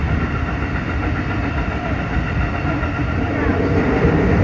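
Keikyu 1500 series field-chopper electric train running, heard from inside the passenger car: a steady rumble of wheels on the rails mixed with traction motor noise.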